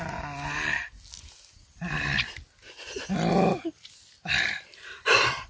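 A series of about five short pitched vocal calls, each under a second long, with brief gaps between them.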